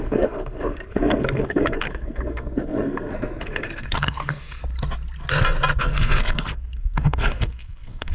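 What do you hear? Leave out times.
River water sloshing and gurgling, with irregular knocks, scrapes and splashes from movement in the water.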